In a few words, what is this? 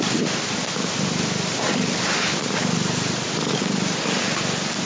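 cat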